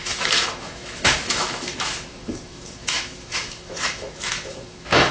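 Paper notes being crumpled and torn: a series of short, scratchy crinkles about every half second, with a louder crackle about five seconds in.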